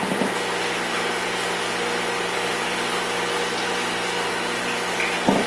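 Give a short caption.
Aquarium wet/dry filter system running: a steady pump hum with the hiss of high-flow water circulating.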